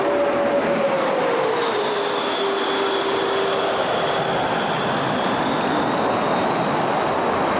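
A loud passing vehicle: a steady roar with a whining tone that drops in pitch about one to two seconds in and then fades.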